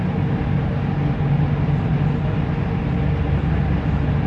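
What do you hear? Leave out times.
Steady mechanical hum.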